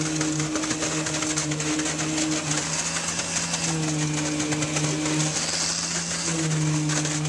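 Concrete pump truck running hard while pumping concrete: a loud, steady diesel engine hum whose pitch shifts slightly up and down a few times, over a broad mechanical hiss.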